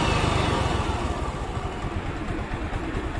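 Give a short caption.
Motor scooter engine running as the scooter rides up and slows.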